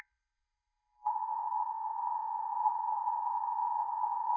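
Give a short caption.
Emergency Alert System alert on NOAA Weather Radio.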